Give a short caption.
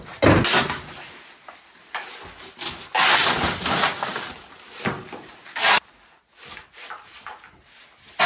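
Rough scraping and rubbing as plaster rubble is scraped up and cleared from a floor.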